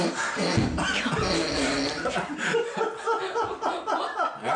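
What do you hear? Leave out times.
Men's muffled groans, vocal noises and laughter, made with a large lollipop held in the mouth, reacting to the burn of the super-hot pepper candy.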